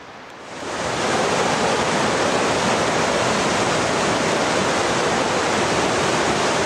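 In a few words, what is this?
river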